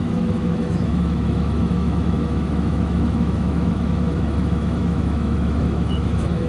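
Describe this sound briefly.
New Holland T5060 tractor running steadily, pulling and driving a New Holland BR7060 round baler while it bales hay: a constant low drone with a steady whine on top.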